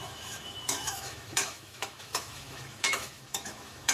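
Metal ladle scraping and knocking against a metal kadai as thick mutton masala is stirred, a stroke every half second or so, over a soft sizzle of frying. The cooking water has boiled off, so the masala is frying in its oil.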